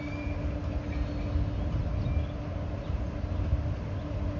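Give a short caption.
VR Class Sr1 electric locomotive standing ready to depart, its electrical equipment giving a steady whine over a low rumble.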